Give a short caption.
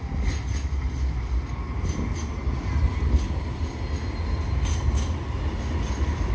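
Sydney Light Rail Alstom Citadis tram passing close by: a steady low rumble with thin whining tones from its running gear and wheels on the rails.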